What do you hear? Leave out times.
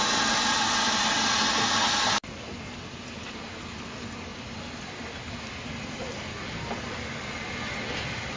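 Steam locomotive 44871, an LMS Black Five 4-6-0, giving off a loud, steady hiss of steam.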